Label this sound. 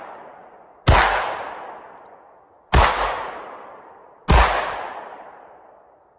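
pistol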